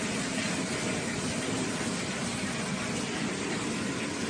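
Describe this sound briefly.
3-in-1 water bottle rinsing, filling and capping machine running.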